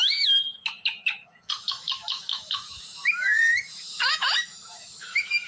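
Parrot whistles and chirps: a rising-and-falling whistle at the start, a fast run of about six short chirps a second around one and a half seconds in, then warbling calls and quick falling sweeps.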